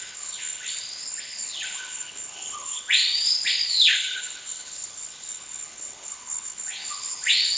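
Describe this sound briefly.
Amazon rainforest ambience.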